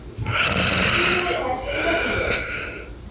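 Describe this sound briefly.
A person's voice making snoring sounds.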